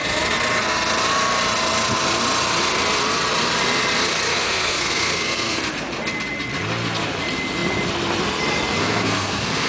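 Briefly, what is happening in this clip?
Several snowmobile engines running and revving as the machines pull away, their pitch rising and falling.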